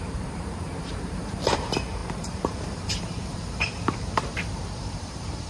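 Tennis ball impacts: one sharp, loud hit about one and a half seconds in, then a run of lighter knocks over the next three seconds, like the ball bouncing and being tapped on a hard court.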